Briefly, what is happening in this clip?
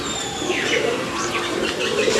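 Birds cooing continuously, with short high chirps over it and a few sharp clicks.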